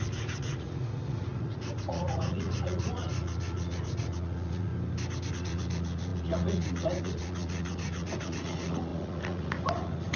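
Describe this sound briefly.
Felt-tip marker scribbling fast back and forth on paper lying on a hard tile floor, colouring in a shape.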